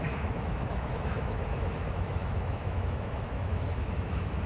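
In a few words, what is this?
train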